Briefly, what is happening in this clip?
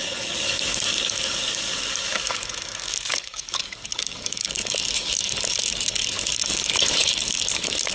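Riding a Specialized Crux cyclocross bicycle, recorded by a bike-mounted camera.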